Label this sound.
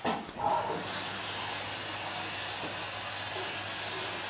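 hiss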